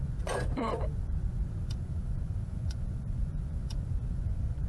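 Wall clock ticking faintly, once a second, over a low steady hum. About half a second in, a person makes two short vocal noises.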